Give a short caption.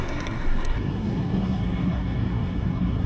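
Kawasaki four-stroke dirt bike engines being ridden.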